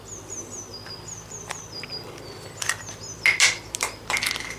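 Sharp clicks and short rustles of hard plastic being handled, bunched about three to four and a half seconds in: the ribbed plastic saddle height insert and a paint marker pen worked against the seatpost. A small bird chirps in the background, a falling chirp repeated over and over.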